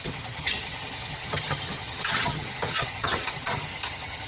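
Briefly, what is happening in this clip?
Sharp plastic clicks and knocks as the steering column's plastic shroud is unscrewed and pulled off.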